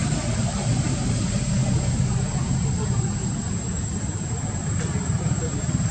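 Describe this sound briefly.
Steady low rumble of an engine running, with a constant thin high-pitched whine above it.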